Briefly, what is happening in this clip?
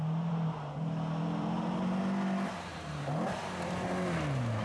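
Rally cars, among them a Mitsubishi Lancer Evolution, driven hard on a gravel stage one after another: engines revving high and dropping repeatedly through gear changes, with short lulls between cars.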